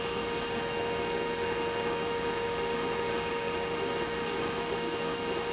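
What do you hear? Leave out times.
Wood lathe spinning a bubinga pen blank under a spindle gouge, with a dust collector running: a steady machine hum holding a few even tones, with no breaks.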